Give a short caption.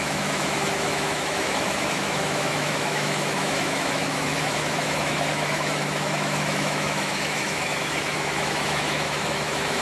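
Can-production line machinery running steadily.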